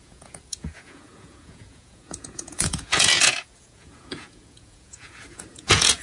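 Small plastic LEGO plates clicking and being pressed together by hand. There are scattered light clicks, with louder bursts of plastic clatter about two and a half seconds in and again about five and a half seconds in.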